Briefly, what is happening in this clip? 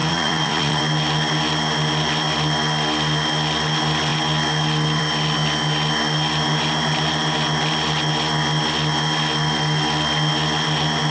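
Quadcopter's electric motors and propellers running steadily in flight, heard close up from on board: a low drone with steady high whining tones over it.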